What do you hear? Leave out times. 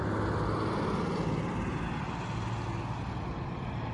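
A road vehicle passing on a nearby road.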